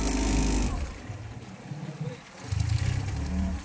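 A fishing boat's engine running, with uneven low rumbles that swell and fade.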